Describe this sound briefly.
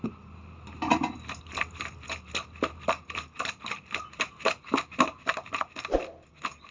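Raw seer fish pieces being tossed and mixed by hand in a bowl to coat them with turmeric.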